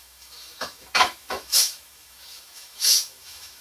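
A few short, faint knocks and rustles of handling as a bat mallet is set down on a shelf and a cricket bat is picked up.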